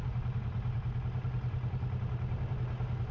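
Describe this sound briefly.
Motorcycle engine running steadily at low speed as the bike rolls along.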